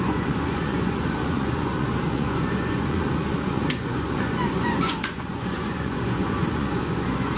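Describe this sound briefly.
Steady whooshing background noise, like a fan or ventilation running.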